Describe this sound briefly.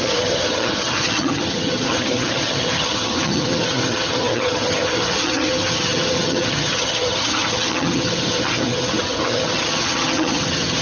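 Upright bagless vacuum cleaner running steadily, with a constant tone over its rushing airflow, as it sucks up a thick layer of confetti, glitter and small debris from carpet. Scattered crackles and clicks come from pieces being pulled into the nozzle.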